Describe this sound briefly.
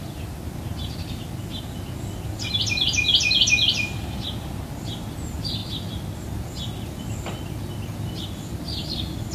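Northern cardinal singing.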